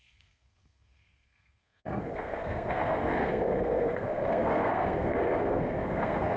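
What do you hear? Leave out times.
Steady rushing noise of skiing downhill: wind on the microphone and skis sliding over snow.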